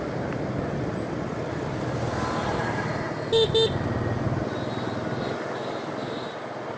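Motor scooter riding through street traffic: a steady engine and road noise, with a horn giving two short beeps about three and a half seconds in, the loudest sound.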